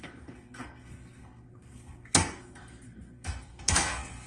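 Wire cutters snipping through the fluorescent fixture's ballast leads: a few sharp snips, the loudest about two and a half seconds in and another near the end.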